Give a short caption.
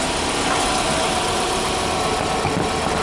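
Subaru Impreza 1.5i-S's 1.5-litre flat-four (boxer) engine idling steadily.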